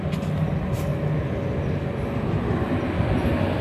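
Regional passenger train rolling slowly along the platform as it comes into the station: a steady low rumble with a faint held whine and a couple of light clicks in the first second.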